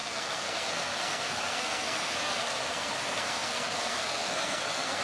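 Steady rush of water pouring down a stone cascade in a terraced garden's water channel, with rain falling; it slowly grows louder.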